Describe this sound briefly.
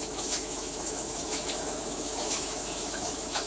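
Shower running: a steady spray of water with scattered small ticks and splashes of drops.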